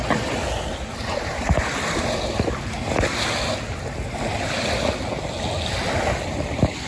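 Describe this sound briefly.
Small waves lapping on a sandy lakeshore, with some wind on the microphone. A few sharp clicks cut through.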